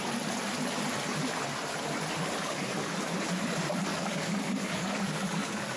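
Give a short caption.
Shallow creek water running and trickling over rocks, a steady rushing sound.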